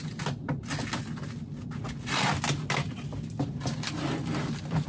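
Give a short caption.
Plastic stretch wrap being pulled and torn off a packaged unit, crinkling and crackling irregularly throughout.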